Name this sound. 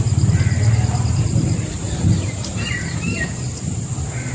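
vehicle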